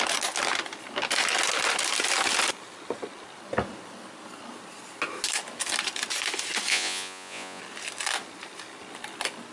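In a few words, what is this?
rustling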